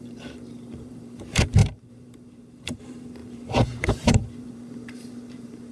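A handful of knocks and rubbing bumps from a dog's furry body brushing against the camera: a loud double knock about a second in, a lighter one after, then three more in quick succession. A steady low hum runs underneath.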